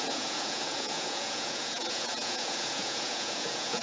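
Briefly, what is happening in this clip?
Grated carrots cooking dry in a stainless steel pot give a steady hiss as their own juice steams off, with no water or ghee added. A spatula stirs them, with a couple of faint ticks.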